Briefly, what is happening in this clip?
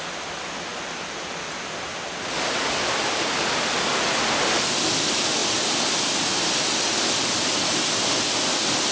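Waterfall.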